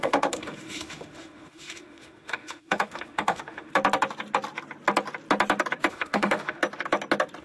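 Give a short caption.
Rapid, irregular crisp clicks and crackles of brittle, rust-lifted paint cracking and flaking off a rusted steel car door as it is pried up with a screwdriver tip.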